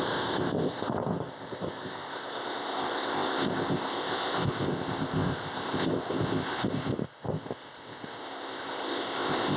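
Wind buffeting the microphone over the noise of a rough sea, in gusts that drop away sharply twice.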